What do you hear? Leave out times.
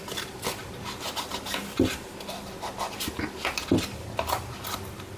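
Foam ink blending tool dabbed on a Distress Ink pad and rubbed over the edges of a kraft-paper tag: irregular soft taps and rubbing, with a handful of sharper taps spread through.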